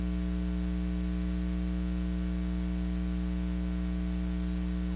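Steady low electrical hum with a faint hiss: the background noise of a silent film's soundless track, with no sound of its own.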